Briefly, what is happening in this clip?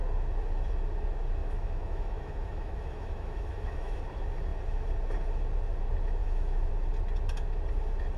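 Tobu 6050-series electric train standing at a station, not moving: the steady low hum and whir of its onboard equipment.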